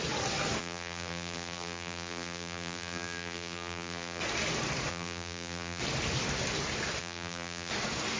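Heavy rain falling steadily: a dense, even hiss with many individual drops ticking close by.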